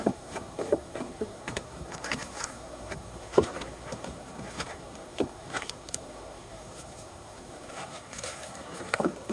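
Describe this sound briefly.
Irregular small clicks, taps and light metallic clinks of hands unscrewing and taking apart a boat engine's anti-siphon valve.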